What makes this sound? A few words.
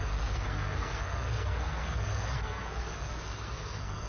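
insect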